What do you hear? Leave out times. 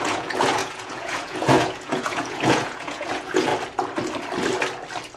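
Dark clothes being agitated by hand in a plastic 5-gallon bucket of hot soapy water.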